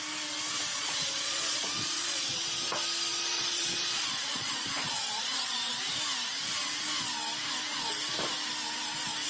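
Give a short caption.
Electric angle grinder with a sanding disc running steadily while sanding a curved wooden table leg: a constant motor hum over a rasping hiss from the disc on the wood. The motor pitch shifts slightly a few times as pressure on the disc changes.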